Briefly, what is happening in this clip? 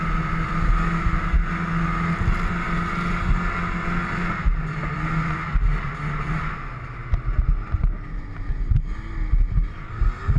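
XLV 540 snowmobile engine running steadily across open snow, with frequent knocks and thumps from bumps in the snow.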